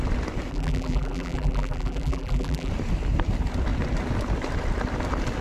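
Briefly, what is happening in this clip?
Giant Trance 3 full-suspension mountain bike ridden fast down a dirt singletrack: wind rushing over the camera microphone, the knobby tyres rumbling over the dirt, and the bike's chain and parts rattling with many short clicks over bumps.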